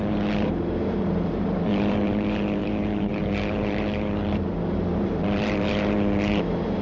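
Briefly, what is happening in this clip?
Piston engine of a propeller fighter plane running steadily.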